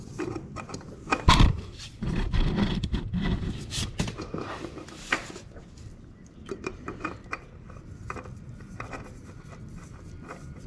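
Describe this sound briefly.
Metal tools and an oil filter being handled against a motorcycle engine's underside: scattered clinks and a dull thump early.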